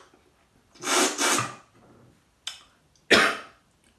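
A man coughing after tea went down the wrong way: two coughs about two seconds apart, the second sharper and louder.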